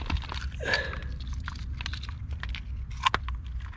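Shells and stones clicking and crunching irregularly as sea snails are picked up and gathered by hand, over a steady low rumble.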